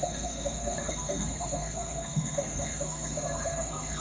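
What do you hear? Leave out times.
City bus heard from inside the passenger cabin: the engine runs with a steady low rumble, and the fittings rattle lightly with small scattered ticks over a constant high hiss.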